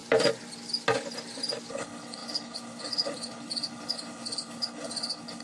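Crickets chirping steadily, short high chirps repeating several times a second. About half a second and half a second in there are two sharp knocks from the metal tongs being worked in the enclosure.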